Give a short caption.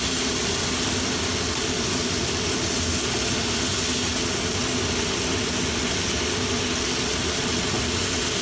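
Squid, petai and vegetables sizzling in a frying pan as they are stirred with a wooden spatula, over a steady hum.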